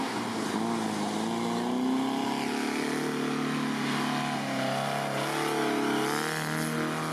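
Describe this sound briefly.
Off-road 4x4's engine revving up and down under load as it drives through shallow water and wet sand.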